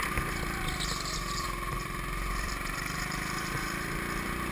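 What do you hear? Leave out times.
Go-kart heard from on board, its motor droning steadily, the pitch rising and falling as it speeds up and slows through the turns. A few sharp knocks come through.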